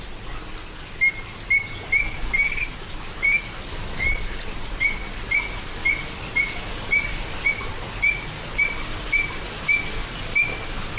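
Recording of Strecker's chorus frogs calling: a steady series of short, clear whistled notes, about two a second, over a faint background hiss.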